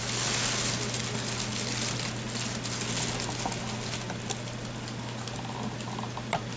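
Soft rustling of a fabric cat play tunnel as a tabby kitten shifts and settles inside it, fading after three or four seconds. One sharp click near the end.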